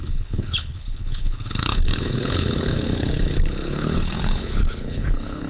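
Motorcycle engines pulling away, revving and accelerating, their pitch rising from about two seconds in.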